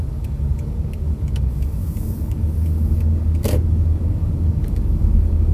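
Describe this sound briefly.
Steady low road and engine rumble of a car driving, heard from inside the cabin, with a few faint clicks and one sharp click.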